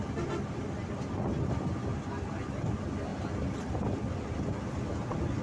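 Steady road and engine rumble from inside a moving vehicle at highway speed, with wind noise and a few brief louder moments.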